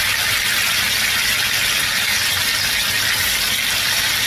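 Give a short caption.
Pork pieces frying in hot oil in a wok.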